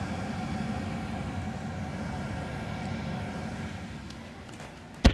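Steady rush of moving air with a faint hum from the upstairs 2003 Bryant gas furnace's blower running in cooling mode. It eases off a little near the end, and a few sharp knocks follow.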